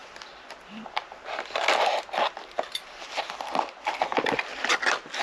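Small cardboard parts box being opened by hand: cardboard and packing rustling and crinkling, with irregular sharp clicks and taps.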